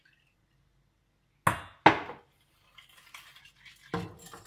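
Stainless steel saucepan and glass jug being set down: two sharp knocks about two seconds in, then a spoon scraping and clinking in the pan, with another knock near the end.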